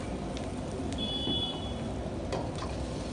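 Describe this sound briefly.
Chopped onion and capsicum sizzling in a hot wok.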